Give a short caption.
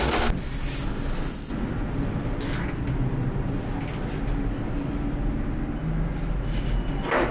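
Hand work on a driveshaft's CV-joint boot: scattered clicks and metal clinks from the band clamp and hand tools.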